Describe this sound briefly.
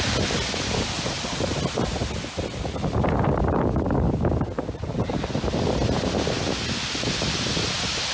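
Heavy surf breaking and washing up a beach, mixed with strong gusty wind buffeting the microphone. The noise swells and eases in surges, two of them louder and lower than the rest.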